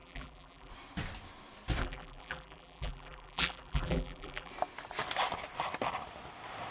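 Camera handling noise: about five irregular knocks and thumps in the first half, then lighter clicks.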